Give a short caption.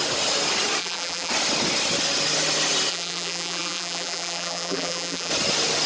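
Handheld electric sander running steadily on wooden floorboards: a constant motor hum under the hiss of sanding.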